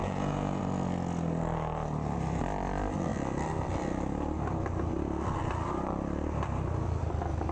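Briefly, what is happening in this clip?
Yamaha XT motorcycle engine with an open exhaust pipe, revving up and down repeatedly while riding, loud throughout.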